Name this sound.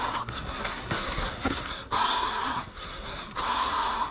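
breathing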